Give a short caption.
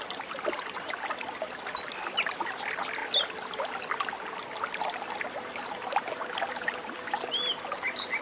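Water running steadily from a brass fountain tap, with birds chirping on and off.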